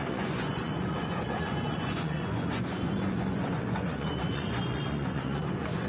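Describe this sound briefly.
Small kitchen knife sawing through a soft burger bun, with faint, light scraping strokes over a low steady hum.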